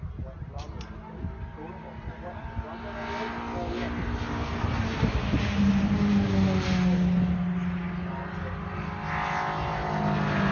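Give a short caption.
MG club race cars passing one after another on the circuit, the engine sound swelling and falling in pitch with each car going by, about four passes in all.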